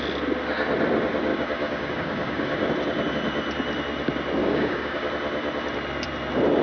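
Peugeot 206 XS Group A rally car's engine running at standstill, heard from inside the stripped cabin, with a brief swell in level about six and a half seconds in.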